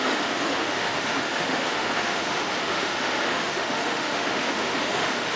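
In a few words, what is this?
creek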